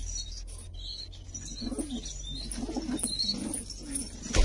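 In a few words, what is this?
pigeon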